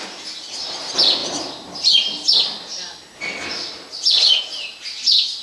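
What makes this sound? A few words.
bird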